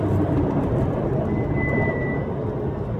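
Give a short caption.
BMW M2's turbocharged 3.0-litre straight-six heard from inside the cabin while being driven hard on track: the revs climb steadily under acceleration several times and fall away sharply at gear changes and under braking.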